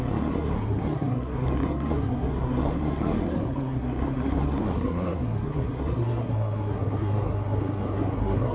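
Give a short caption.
Kymco 300 quad's single-cylinder four-stroke engine running as the quad is ridden along a dirt trail, its pitch rising and falling a little with the throttle.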